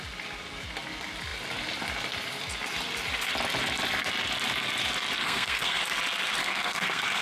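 Pork fillets sizzling in a pan of reduced pomegranate sauce. The sizzle grows steadily louder from about halfway through as more meat goes into the hot pan, with a few light clicks.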